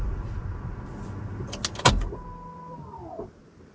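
The car's low running rumble fades away as it comes to rest. About two seconds in there is a sharp click, then a small electric motor in the car whirs steadily for about a second and winds down in pitch as it stops.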